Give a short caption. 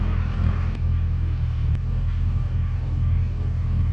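Engine idling steadily with a deep, even low hum.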